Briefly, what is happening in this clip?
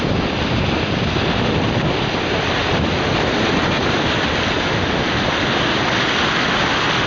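Wind buffeting the microphone over water rushing and hissing along the hull of a heeled sailing yacht driving through rough seas. The noise is steady and loud.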